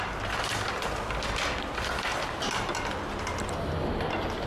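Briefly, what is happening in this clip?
Metal luggage cart rolling and rattling over the terminal floor, with the hum of a large hall behind it.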